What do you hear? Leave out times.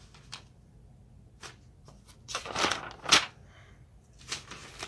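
Paper rustling as pages of a book are leafed through: several irregular crinkly rustles with short pauses between them.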